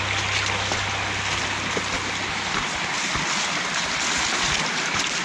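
Small forest stream rushing steadily, with a few light clicks of footsteps on the path and a sharper click right at the start.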